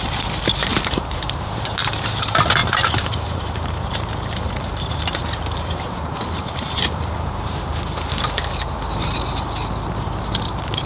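Split wooden kindling sticks knocking and scraping as they are laid onto a small log-cabin campfire, with light crackling from the burning kindling. The loudest clatter of wood comes about two and a half seconds in, over a low steady rumble.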